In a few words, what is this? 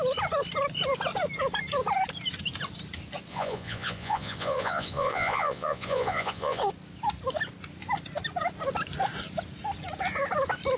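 francolin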